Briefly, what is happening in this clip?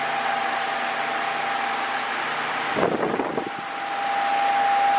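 Mondial Maxi Power 40 cm 140 W table fan running at top speed while oscillating: a rush of air with a steady motor whine above it. The owner calls it very noisy, with the motor plainly heard over the wind.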